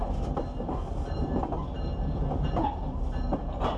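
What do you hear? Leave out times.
Steel wheels of a railcar rolling slowly on the rail, heard close at the wheel.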